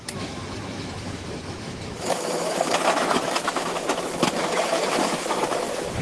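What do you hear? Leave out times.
A run of short work-site sounds from a stone crusher repair: sharp metallic clinks and knocks.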